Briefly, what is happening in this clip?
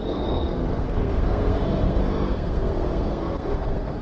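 KTM RC 200's single-cylinder engine pulling away and accelerating through the gears. Its pitch climbs several times as it revs up and shifts, over a low rumble of wind and road noise.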